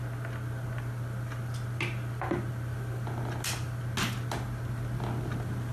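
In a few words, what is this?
object handling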